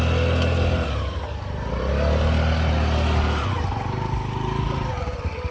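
Small scooter engine revved hard twice, rising and falling, then running lower. The scooter is stuck in deep mud ruts and is being driven out.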